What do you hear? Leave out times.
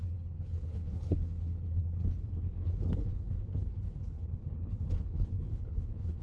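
Car engine and road rumble heard from inside the cabin of a moving Hyundai.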